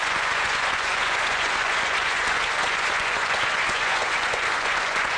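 Audience and performers applauding in a hall: steady, dense clapping.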